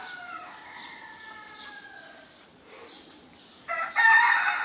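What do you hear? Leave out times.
Morning bird ambience: small birds chirping faintly throughout.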